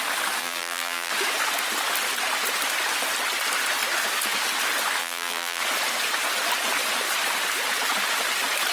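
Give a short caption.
Steady rain falling: an even, unbroken hiss of water with many small drop ticks scattered through it.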